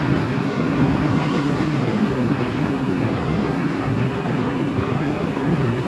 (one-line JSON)
{"title": "Saint-Vincent-sur-Jard, France - Ocean in the distance", "date": "2013-08-10 22:00:00", "description": "Ocean, Vendée, 20 metres, low tide, continuous waves, evening\nby F Fayard - PostProdChahut\nSound Device MixPre - Fostex FR2, MS Neuman KM 140-KM120", "latitude": "46.41", "longitude": "-1.55", "altitude": "4", "timezone": "Europe/Paris"}